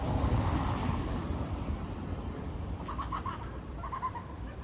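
Tyre and engine noise of a passing car on a wet cobbled street, a rushing sound that is loudest in the first second and then fades. About three seconds in come a few short, rapid high-pitched calls.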